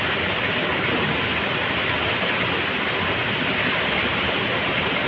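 Steady rain falling on a concrete courtyard: an even, unbroken hiss.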